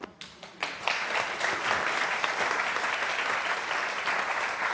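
Audience applauding: a few scattered claps at first, building within about a second into steady applause.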